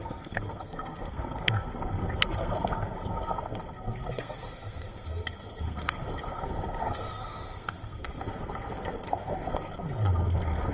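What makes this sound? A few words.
underwater water noise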